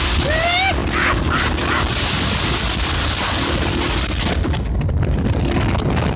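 Heavy wind buffeting the microphone of a phone held on a moving motorcycle, a constant loud rush and rumble. About half a second in, a short rising whoop from one of the riders.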